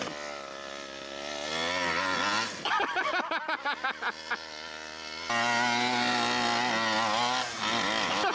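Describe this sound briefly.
The Primal RC Raminator monster truck's 49cc two-stroke reed-valve engine revs up and down as the truck drives over dirt.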